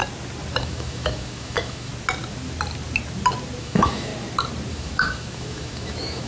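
Water dripping from a small dropper bottle into glass test tubes: faint, short pitched plinks about two a second, with a louder one about four and a half seconds in.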